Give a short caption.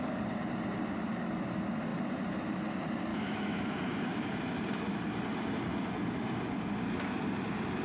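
JCB 3DX backhoe loader's diesel engine running steadily under load while the backhoe digs.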